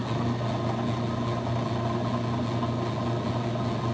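AMMCO brake lathe running steadily, an even motor hum, with a little rattle from the disc feed gearbox drive: the rattle comes from the PTO not being lined up on the center line of the pulley's spinning axis.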